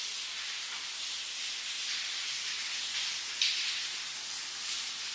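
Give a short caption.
Steady hiss of rainwater leaking through the roof into the building and running and dripping down the stairwell.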